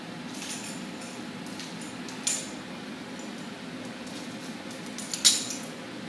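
A small dog's metal collar tag clinking and its claws tapping on a hardwood floor as it pounces, in a few short clinks: a sharp one about two seconds in and the loudest about five seconds in. A steady low hum runs underneath.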